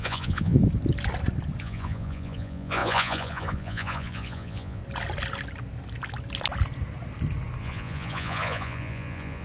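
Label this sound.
mud splashing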